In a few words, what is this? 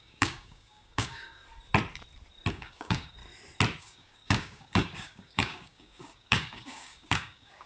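basketball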